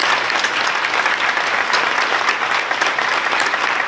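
Audience applauding: many people clapping at once.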